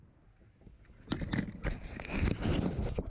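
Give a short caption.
Water sloshing and gurgling around a camera dipped at and below the surface beside a kayak, with irregular knocks and scrapes of handling against the hull.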